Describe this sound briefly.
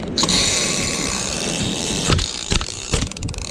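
A seized fishing reel being worked by hand, its handle and gears scraping and clicking.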